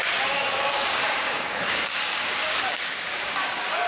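Ice hockey play in an echoing rink: sharp clacks of sticks hitting the puck or the boards, about one a second, over indistinct voices of players and spectators calling out.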